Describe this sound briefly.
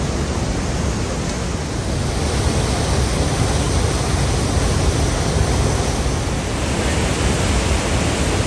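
Whitewater of the Great Falls of the Potomac.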